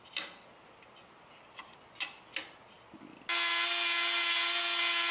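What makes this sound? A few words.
rotary tool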